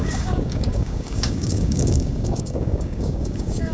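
Wind buffeting the microphone at an outdoor sports field, an uneven low rumble, with faint distant voices near the start and a few light clicks.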